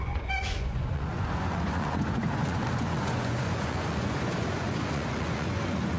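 A compact SUV driving slowly along a street: a steady hum of engine and tyre noise.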